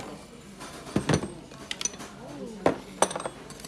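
Dishes clinking and knocking as a soup bowl on a metal tray and small side dishes are set down on a wooden table: several sharp clinks, the loudest about a second in and near three seconds.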